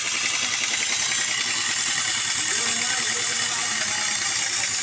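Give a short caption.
A steady, loud hiss of noise with faint voices beneath it.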